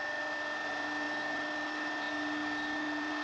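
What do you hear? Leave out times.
CNC router spindle running with a steady high whine while its bit cuts a wood sheet, over a constant rush of cutting noise. A lower tone comes and goes throughout.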